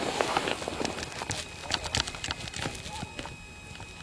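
Chairlift haul rope and chair grip clattering over a lift tower's sheave wheels: a run of irregular clicks and knocks that thins out about three and a half seconds in.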